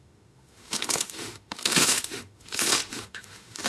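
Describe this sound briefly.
Hands squeezing and pressing a soft, glossy purple glitter slime, making runs of quick sticky clicks and crackles. They come in three spells with short pauses between.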